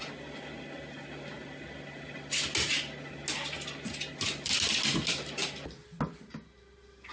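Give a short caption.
Cardboard box knocked and rustled by a cat moving inside it.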